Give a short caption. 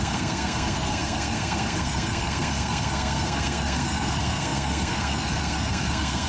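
Threshing machine running steadily under load as grain bundles are fed in, belt-driven by a 1913 Aultman Taylor steam tractor. A constant loud mechanical whir with no breaks.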